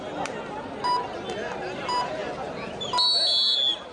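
Kabaddi referee's whistle blown in one high blast of nearly a second near the end, signalling a point, over steady crowd chatter. Two short high beeps sound earlier.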